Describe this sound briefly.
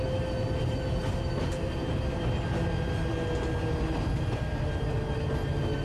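Metre-gauge train of the Genova–Casella railway running: a steady low rumble with thin, high squealing tones from the wheels held over it.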